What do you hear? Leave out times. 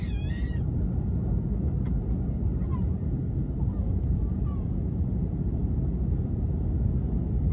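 Steady cabin noise of an Airbus A321neo airliner in flight, a loud low rumble of engines and airflow heard from inside the cabin at a window seat.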